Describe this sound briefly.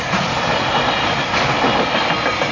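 Container freight train of flat wagons rolling past at speed close by: a steady rumble, with sharp clacks from the wheels over the rail joints throughout.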